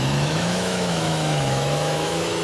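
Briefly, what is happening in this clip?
Hot-farm-class pulling tractor's turbocharged diesel engine running flat out under load as it drags a weight-transfer sled.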